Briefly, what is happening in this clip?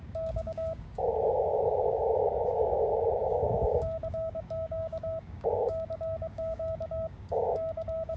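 Morse code (CW) from an amateur radio transceiver: a single steady tone keyed on and off in quick runs.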